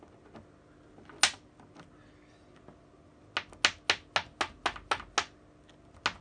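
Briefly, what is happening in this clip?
Sharp clacking from the carbon-fibre nylon fingers of a 3D-printed robot hand as their tendons are pulled by hand and the elastic snaps them back, during a check that the tendons run freely. One click.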